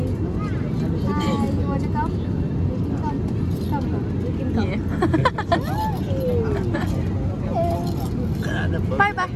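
Steady low rumble of an airliner cabin, with short bursts of voices over it several times.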